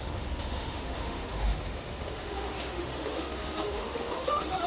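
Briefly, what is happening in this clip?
Electric motor and gears of a small RC rock crawler whining as it drives, over the rush of a shallow stream.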